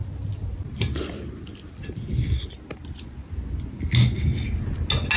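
Knife and fork clicking and scraping on a plate while cutting chicken, in scattered light taps, with two sharper clinks near the end.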